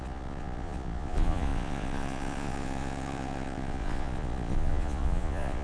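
Steady low hum of a car's running engine heard from inside the cabin, with a sudden change in the drone about a second in.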